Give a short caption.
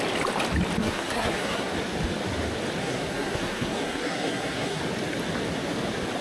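Shallow creek rushing steadily over rocks and riffles.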